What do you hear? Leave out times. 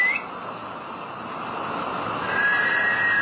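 Sound-therapy track being played: a loud rushing noise with a steady high whistling tone on top.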